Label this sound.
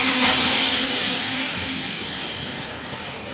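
passenger train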